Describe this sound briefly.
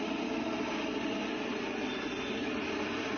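Handheld gas blowtorch burning with a loud, steady rush of flame as it melts cheese on a plate of food.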